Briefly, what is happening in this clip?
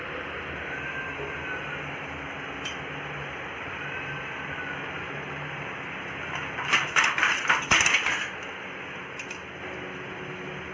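Handloom at work.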